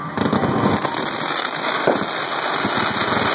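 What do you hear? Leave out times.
Aerial fireworks bursting overhead.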